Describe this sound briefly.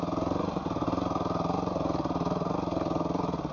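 Yamaha WR250F four-stroke single-cylinder dirt bike engine running under load, its revs rising and falling over and over as the throttle is worked over rough, rocky ground.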